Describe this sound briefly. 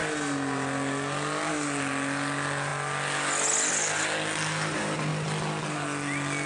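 Burnout car's engine held at high revs, its pitch wavering slightly, over the steady hiss and screech of the spinning rear tyres.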